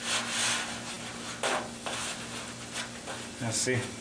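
Hands rubbing and pressing a small piece of sugar-cookie dough against a floured wooden tabletop, with one short knock about one and a half seconds in.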